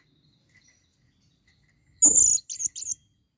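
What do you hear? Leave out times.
Blue-crowned hanging parrot (serindit) calling for a female.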